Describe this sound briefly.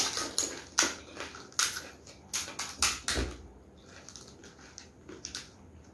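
Crisp, hollow pani puri shells being cracked open with fingertips and crunched in the mouth.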